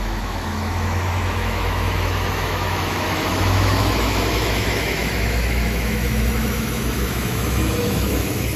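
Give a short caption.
Arriva Alstom Coradia Lint 41 diesel multiple unit's underfloor diesel engines working as the railcar pulls away from the platform.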